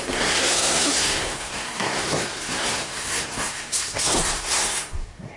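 Rustling, scraping and crinkling of the packaging as a flat-pack furniture box is unpacked: cardboard, paper and plastic wrap handled, with a longer hiss about half a second in. The noise dies away shortly before the end.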